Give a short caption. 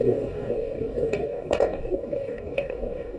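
Underwater hockey heard through the water from the pool floor.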